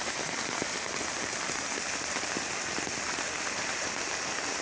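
Steady rain falling on open, flooded ground: an even hiss dotted with many small drop ticks.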